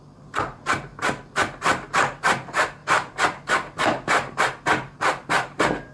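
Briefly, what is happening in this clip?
A carrot being grated by hand on a stainless steel box grater.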